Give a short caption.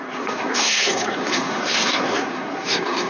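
Plastic bubble wrap crinkling and rustling in irregular bursts as a cat paws at it, pushes its head into it and drags it.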